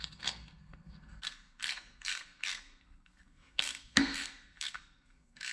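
Socket ratchet being worked on the bolts of an AC compressor bracket: a series of short ratcheting strokes a few tenths of a second apart, with a sharper metal clank about four seconds in.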